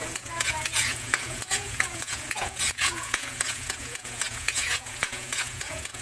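Chopped onion and garlic sizzling in oil in a metal pan while a metal utensil stirs and scrapes them, with quick, repeated scrapes and clicks against the pan.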